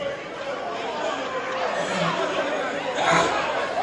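Crowd chatter: many people talking at once, with no single voice clear.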